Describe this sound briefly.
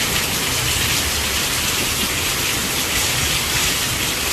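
Steady heavy rain, an even hiss with no let-up.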